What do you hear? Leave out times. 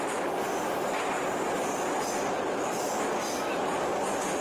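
Kyiv metro train heard from inside the carriage while running: a steady loud rolling rumble, with high-pitched wheel squeals coming and going several times.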